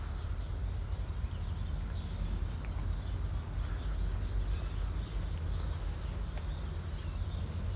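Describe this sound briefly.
Scattered short bird chirps and a run of soft, low bird calls over a steady low rumble.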